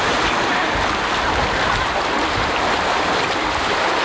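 Water running down a water slide chute and pouring into the splash pool: a steady rushing.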